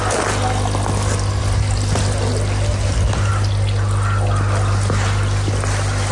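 Water jetting from a pond pump's return outlet and splashing steadily onto the pond surface, over a steady low hum.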